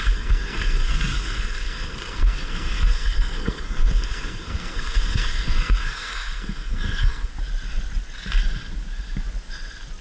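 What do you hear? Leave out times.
Skis hissing and scraping over packed piste snow as the skier makes turns, over a low rumble of wind on the microphone.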